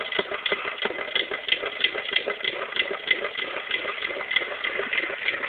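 Homemade paint-can Stirling engine running fast, its wire crank and coat-hanger connecting rods clicking rapidly and evenly, several clicks a second.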